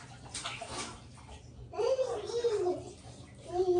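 Bath water splashing in an infant tub, then about two seconds in a baby's high-pitched babbling, with a short second bit of babble near the end.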